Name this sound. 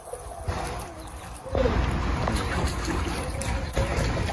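water splashing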